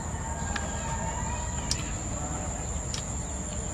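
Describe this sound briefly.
Insects in the grass making a continuous high-pitched drone, with a few sharp clicks of chewing and lip smacks.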